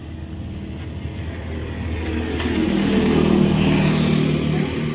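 A motor vehicle passing close by: its engine grows louder to a peak about three to four seconds in, then fades.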